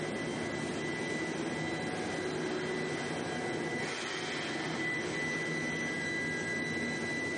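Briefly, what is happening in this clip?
Oil drill pipe induction heat treatment line running: a steady high-pitched whine over a constant, even machinery noise.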